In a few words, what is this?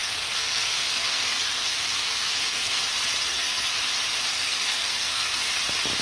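frying meat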